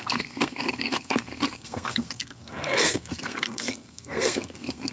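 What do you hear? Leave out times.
Close-miked slurping and chewing of saucy black-bean instant noodles (Chapagetti) with kimchi: a steady run of wet smacks and small clicks, broken by several louder slurps.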